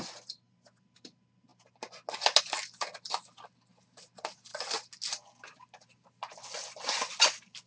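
A utility knife slicing open a cardboard trading-card box, then sealed card-pack wrappers torn open by hand in a series of short, crackling rips.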